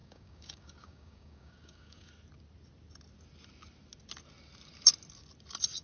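Small metallic clicks and clinks of long-nosed pliers against a wire jaw spreader as a hook is worked out of a pickerel's mouth, with a sharp click about four and a half seconds in and a few more just after.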